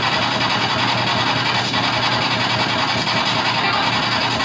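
Steady hiss of static with no distinct events, a few faint brief crackles standing out.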